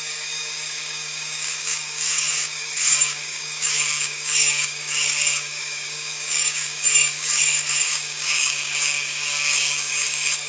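Handheld rotary tool running with a steady hum while its cut-off wheel grinds into the front of a diecast toy truck, cutting away a second set of headlights. The grinding comes in short, repeated bouts from about one and a half seconds in, as the disc is pressed on and eased off.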